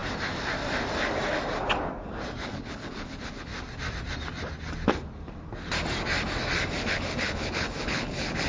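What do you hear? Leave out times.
Hand sanding pad rubbed back and forth over patched plaster filler in quick, continuous strokes, a steady scratching with a few short pauses.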